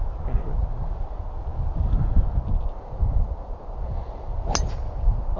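A golf club striking a ball on a tee shot: one sharp, crisp impact about five seconds in. Before it, a low wind rumble on the microphone.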